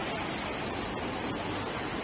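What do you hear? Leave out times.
Fast floodwater rushing and churning down a street, a steady, even rush of water.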